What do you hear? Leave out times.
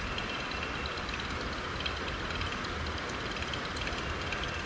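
Steady low rumble and hiss of open-air background during a buzzbait retrieve.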